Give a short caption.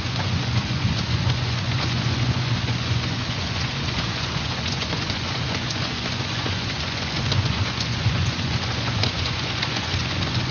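Steady rain falling on trees and lawn, an even hiss throughout, with a low rumble swelling and fading underneath.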